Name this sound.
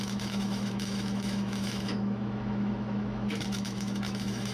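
MIG welder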